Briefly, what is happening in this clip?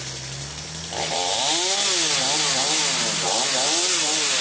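Chainsaw cutting into a small hickory tree, running at high revs in two long spells, its pitch wavering as it bogs and recovers in the cut. A steady lower engine drone runs underneath.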